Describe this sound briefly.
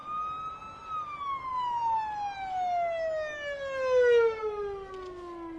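Emergency vehicle siren wailing. Its pitch falls, rises again.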